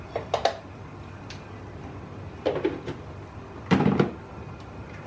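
A few short knocks and clatters of kitchen things being handled off to the side, about four in all, the loudest about four seconds in.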